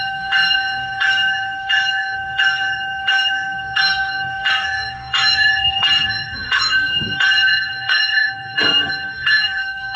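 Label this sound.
train bell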